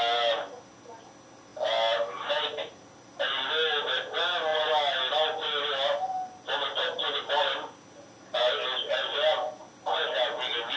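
The other side of a phone call heard over a mobile phone's loudspeaker: one voice talking in phrases with short pauses, with a thin phone-line sound. Near the end a nearby man answers.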